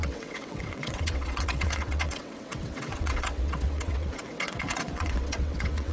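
Metal clicking and clinking in irregular bursts: a hand wrench and the parts of a VW bus gear shifter knocking together as the shifter is fitted and fastened back onto its mount.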